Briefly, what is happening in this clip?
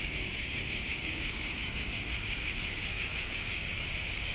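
Chorus of insects (crickets or cicadas) chirring: a steady, high-pitched, rapidly pulsing drone.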